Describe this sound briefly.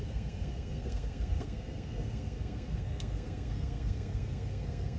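Steady low rumble of a car driving on a snow-covered road, heard from inside the cabin: engine and tyre noise.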